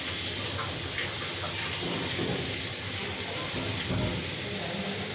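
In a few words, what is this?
frying food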